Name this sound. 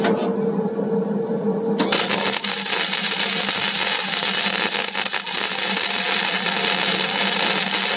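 grinder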